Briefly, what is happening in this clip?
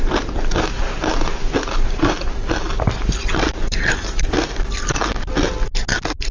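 Close-miked biting and chewing of soft, powdery shaved ice dusted with matcha: a dense, continuous run of small crisp crunches.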